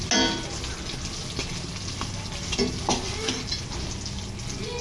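Wooden spatula stirring and scooping chicken adobo in a stainless steel pan, with a sharp knock against the pan about a third of a second in and lighter knocks about three seconds in.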